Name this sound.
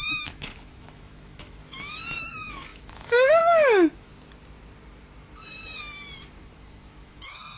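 cat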